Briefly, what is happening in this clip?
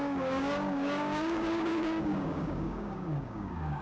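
A drift car's engine revving up and down continuously as the throttle is worked.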